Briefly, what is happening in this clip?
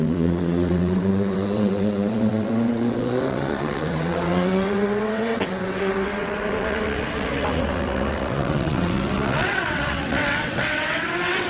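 Inline-four sport-bike engines revving hard across several clips. A Honda CB 600F Hornet is blipped up and down in quick revs during a burnout.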